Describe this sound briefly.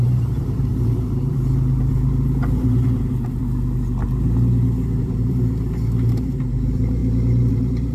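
Jeep Wrangler engine running at low revs as it crawls over rocks, the hum swelling and easing with the throttle.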